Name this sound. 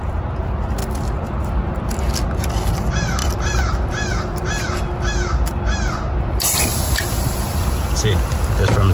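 crow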